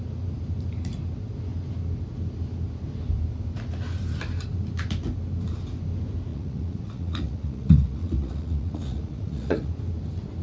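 Light clicks and taps of a smartphone and its SIM tray being handled on a carpet, with one louder dull thump about seven and a half seconds in, over a steady low hum.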